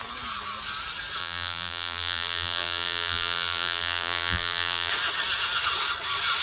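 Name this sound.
RC car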